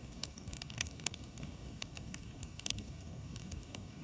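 Wood campfire crackling, with irregular sharp pops and snaps over a low steady rumble.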